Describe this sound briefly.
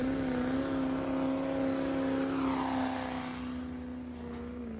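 Diesel pickup truck engine at full throttle, pulling a weight-transfer sled, holding a loud, steady, slightly wavering pitch.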